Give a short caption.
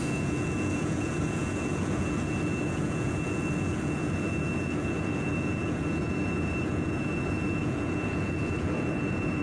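Water chiller of a jewelry laser welding machine running with a steady fan hum, with a continuous high-pitched alarm tone over it while it shows error code E06.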